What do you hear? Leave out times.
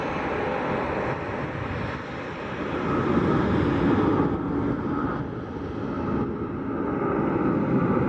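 FedEx McDonnell Douglas MD-11 three-engine jet at takeoff power, rolling down the runway and climbing out.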